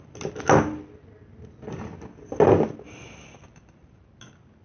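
Handling noise close to the microphone: a toy being moved and bumped against the device, giving two sharp knocks about two seconds apart, with smaller clicks and a short rustle between them.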